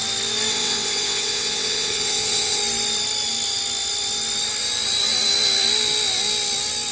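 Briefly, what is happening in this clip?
Homemade remote-control helicopter in flight: a small electric motor's high whine with rotor whir, its pitch wavering slightly as the throttle changes.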